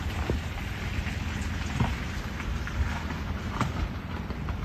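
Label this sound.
ambient noise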